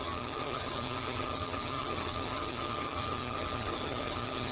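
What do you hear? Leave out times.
Excavator diesel engine running steadily, heard from inside the cab, with a wavering whine that rises during two stretches as the hydraulics work the arm and bucket.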